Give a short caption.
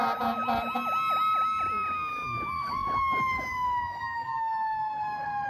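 Fire truck sirens sounding together.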